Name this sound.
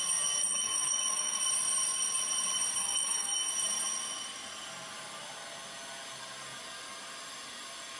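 tone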